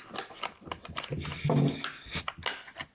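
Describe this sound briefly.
Plastic lure packaging handled and opened by hand: a run of sharp clicks and crinkles as a clear plastic blister is worked out of its cardboard box.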